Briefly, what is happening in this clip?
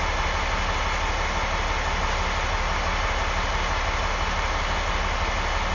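DB class 218 diesel-hydraulic locomotive idling at a standstill: a steady, even engine run.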